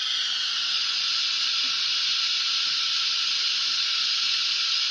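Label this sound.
CNC router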